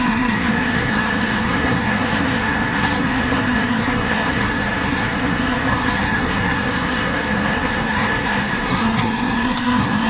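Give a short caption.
Peterbilt 320 recycling truck's diesel engine idling.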